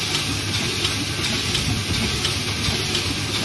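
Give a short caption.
Zhongye offset printing press running, feeding and printing paper sheets, with a steady, unbroken mechanical running noise that holds an even level throughout.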